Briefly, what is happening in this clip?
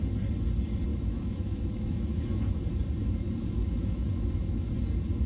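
Cabin noise of a Boeing 777-300ER airliner descending on final approach: a steady low rumble of airflow and engines heard inside the cabin, even throughout.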